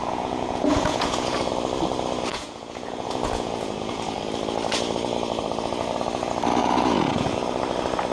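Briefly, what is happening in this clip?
Top-handle chainsaw cutting through a western hemlock stem at full throttle in several bursts, revving up and dropping back to a lower idle between cuts.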